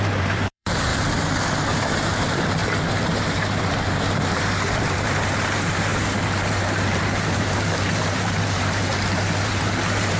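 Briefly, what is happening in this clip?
Broken river ice grinding and crackling against a steel barge hull as it is towed through the ice, over a steady low engine hum.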